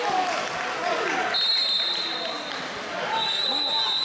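Several voices shouting over one another in a large, echoing hall: coaches and spectators yelling at a wrestling bout in progress. A thin, steady high tone comes in twice behind the voices.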